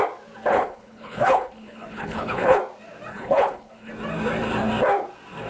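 A dog barking repeatedly, about seven barks roughly a second apart, with television sound underneath.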